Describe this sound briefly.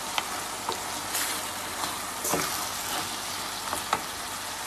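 Shrimp and chopped vegetables sizzling in oil in a stainless steel pan, a steady hiss, with a handful of short scrapes and knocks from a wooden spoon stirring them.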